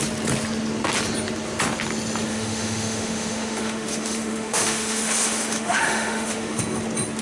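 Scattered knocks and metallic clinks of tools being handled while a core drill is set up against a cinder-block wall, over a steady low hum.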